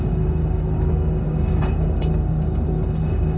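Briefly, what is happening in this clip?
Cabin sound of an Olectra K9 electric bus on the move: a steady low rumble with a faint motor whine rising in pitch.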